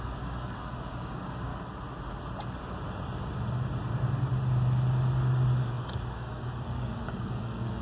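Car engine and cabin noise from inside a car pulling away: a steady low rumble, with the engine hum growing louder for about two seconds midway as it accelerates, then easing off.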